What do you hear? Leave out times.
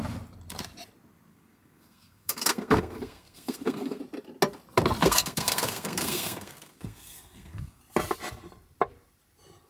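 Gear and a wooden storage box being handled and set onto wooden shelves: scattered knocks and clicks, with two longer, louder stretches of rustling and scraping.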